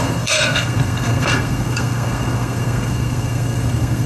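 A few small metal clicks from handling the T-handle and gold cap on top of a TG611 turbine governor: a sharp click about half a second in, then two fainter ones around one and a half and two seconds, over a faint steady low hum.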